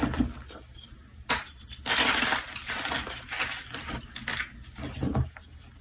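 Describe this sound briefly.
Hands squeezing and crumbling lumps of reformed gym chalk into powder: dry crunching and crackling in bursts, with softer stretches in between as the loose chalk is worked and let fall.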